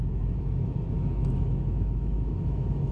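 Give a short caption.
Airliner cabin noise in descent: the steady deep rumble of the jet engines and airflow heard from inside the cabin.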